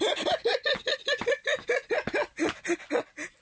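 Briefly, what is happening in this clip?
Smartphone speaker blaring a sound-generator app.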